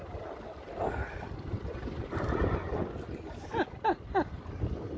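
Wind and sea noise on an open boat, with three short cries about four seconds in, each sliding quickly down in pitch.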